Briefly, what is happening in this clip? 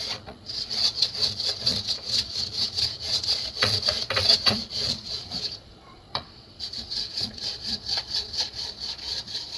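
Wire brush scrubbing rust off a revolver's metal parts under a shallow bath of cleaning liquid: fast back-and-forth scratchy strokes.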